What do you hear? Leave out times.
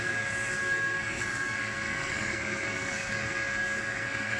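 Wood pellet mill line running: a steady, loud machine drone with several constant whining tones over a hiss.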